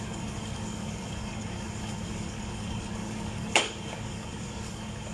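Chicken pieces and chicken livers cooking in a frying pan: a steady, soft simmer with a low hum underneath, a sharp click about three and a half seconds in and a brief tick near the end.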